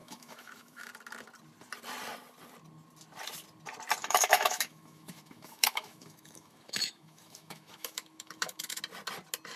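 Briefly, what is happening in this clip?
Handling noise on a Makita LS1018L sliding compound mitre saw: scattered small clicks and taps of plastic and metal parts, with a few longer scraping rustles as the corrugated dust extraction hose is fitted. A faint steady hum sits underneath.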